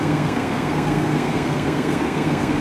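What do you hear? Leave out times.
Steady hum of a KRL commuter electric train standing at the platform, its roof air-conditioning and auxiliary equipment running with a low held tone.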